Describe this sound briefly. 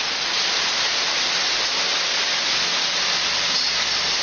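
Heavy rain pouring steadily on tree foliage: an even, unbroken hiss.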